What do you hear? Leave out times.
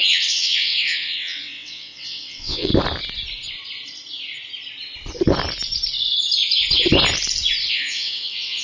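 Many birds chirping and singing without a break.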